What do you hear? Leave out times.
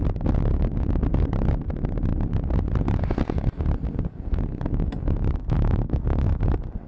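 Wind buffeting the microphone of a camera riding along on a moving bicycle: a loud, steady low rumble that flutters constantly.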